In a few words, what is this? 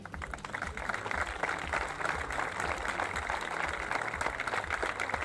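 crowd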